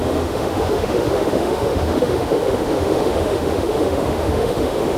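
Steady rushing wash of ocean surf breaking on the beach, with a low rumble underneath.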